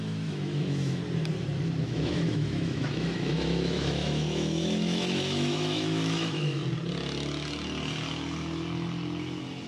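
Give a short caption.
An engine running loudly, its pitch rising and falling.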